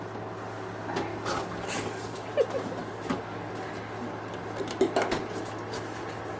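Pots and pans clanking and knocking as someone rummages through kitchen cookware. The clatters are scattered and irregular over a steady low hum.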